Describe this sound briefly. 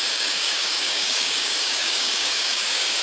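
Plasma torch on a CNC cutting machine marking a steel plate: a loud, steady hiss of the arc and its gas flow.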